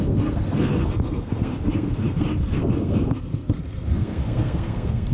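Wind buffeting the camera microphone on a boat at sea, with the sound of water and waves underneath: a steady, rumbling rush.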